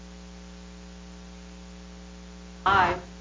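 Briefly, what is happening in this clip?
Steady electrical mains hum with hiss in the recording, a buzz of evenly spaced tones that holds unchanged.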